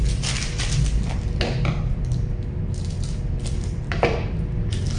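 Foil Magic card booster-pack wrapper crinkling and trading cards being handled: a run of short, irregular rustles.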